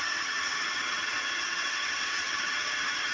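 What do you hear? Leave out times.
Three-phase induction motor driven by a LUST frequency inverter, running steadily with a high multi-tone electrical whine over the whir of the spinning shaft, the whine typical of a motor fed by an inverter.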